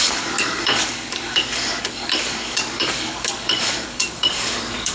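A string of sharp metallic clicks and ticks, irregular at about two to three a second, many with a brief high ring.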